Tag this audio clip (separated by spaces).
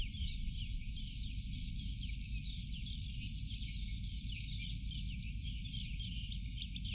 Ambience Night Crickets